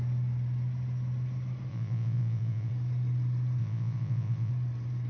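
Mitsubishi Montero's 3.0-litre V6 engine idling steadily, heard up close in the open engine bay as a constant low hum.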